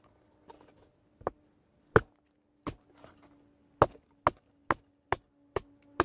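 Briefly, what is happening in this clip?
Large survival knife chopping into a branch held across a log to split it.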